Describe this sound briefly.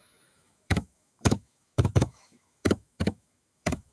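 Computer keyboard typing. Light, quick keystrokes come first.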